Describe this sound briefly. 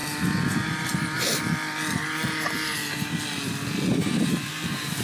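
A steady engine hum that holds one pitch throughout, with some rustling noise over it.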